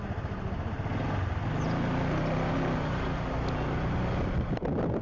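A motorcycle being ridden, with loud wind rushing over the microphone and the engine's low hum steadying about two seconds in. A few sharp clicks come near the end.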